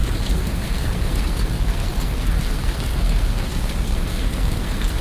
松山文創園區, Taipei City - Thunder
Rainy Day, Thunder
Taipei City, Taiwan, 9 September 2016, ~18:00